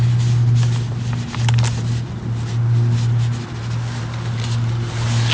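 Sheets of paper rustling as they are handled and leafed through, a few soft crinkles over a steady low hum.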